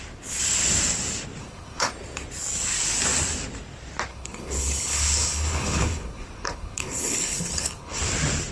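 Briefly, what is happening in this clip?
Pencil drawn along a pipe to mark a straight line: a faint scratchy rubbing in several long strokes.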